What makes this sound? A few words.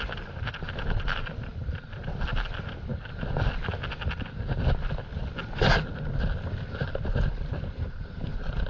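paddle strokes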